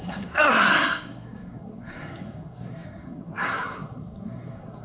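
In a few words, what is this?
human breathing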